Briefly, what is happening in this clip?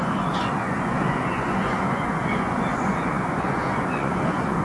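Steady low background hiss of room tone, with a few faint, brief higher sounds and no speech.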